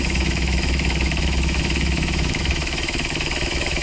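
Engines of off-road vehicles idling, heard from inside a 4x4's cab. A steady low rumble that eases slightly about two and a half seconds in.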